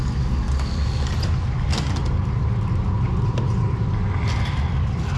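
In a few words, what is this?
kitchen equipment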